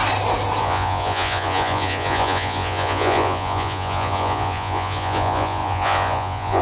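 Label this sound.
pencil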